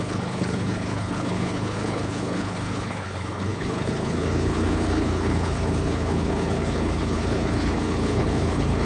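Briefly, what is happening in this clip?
Motorboat engine running steadily, a low hum whose tone shifts a few times.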